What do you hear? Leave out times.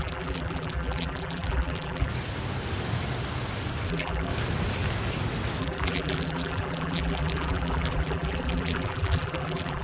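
Steady rain falling on water, with a few single drops standing out.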